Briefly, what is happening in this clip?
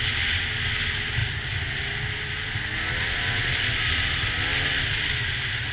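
Snowmobile engine and track running under way, the engine pitch wavering up and down with the throttle.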